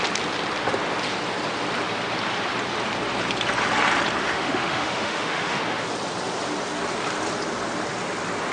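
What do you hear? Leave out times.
Water running and splashing steadily into fish acclimation tubs fed by hoses, with a steady low hum underneath.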